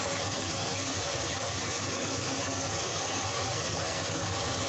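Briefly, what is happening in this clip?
Chicken curry simmering in a kadhai on a gas stove.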